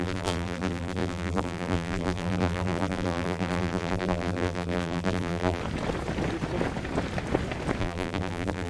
Tausendfüssler - heima®t Talfinger Uferstrasse Einsteinmarathon
Die Läufer des Einsteinmarathon 2014.
heima®t - eine klangreise durch das stauferland, helfensteiner land und die region alb-donau
Ulm, Germany